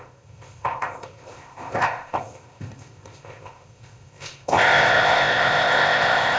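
Wood lathe switched on about four and a half seconds in: the motor starts suddenly and runs with a steady whir over a low hum, spinning the wooden blank. A few short, quieter sounds come before it.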